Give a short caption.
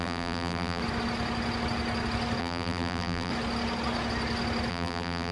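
Fire engine's diesel engine idling at the curb.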